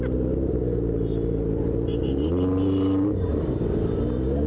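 Motorcycle engine running while riding in traffic, revving up about halfway through, holding briefly, then easing off.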